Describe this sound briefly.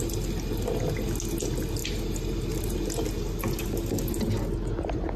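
Kitchen faucet running a thin stream of water onto a plastic pasta server and into a stainless steel sink, with a few sharp ticks and drips scattered through it.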